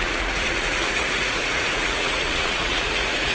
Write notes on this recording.
hard to believe by this not current google snapshot, but here will appear a modern fountain archiecture next to a tram stop, soundmap d: social ambiences/ in & outdoor topographic field recordings